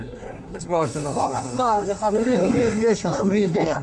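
Men's voices talking, not clearly addressed to the camera, with a steady hiss laid over them from about a second in.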